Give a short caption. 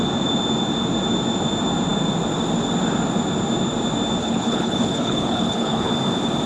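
Doosan Puma MX2500 CNC turning centre running: a steady machine noise.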